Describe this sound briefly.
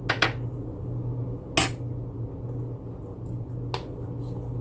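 A spoon clicking and scraping against a plastic food tub during eating.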